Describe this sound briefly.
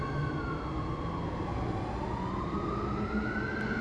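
Transperth B-series electric multiple unit running past along the platform, its traction motor whine climbing slowly in pitch as it gathers speed, over the rumble of wheels on rail.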